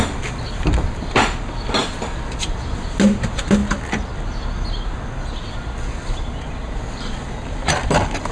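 Scattered light knocks and clinks of parts being handled on a galvanized steel van roof rack as it is set onto its legs, the loudest a short ringing knock about three seconds in, over a steady background rumble.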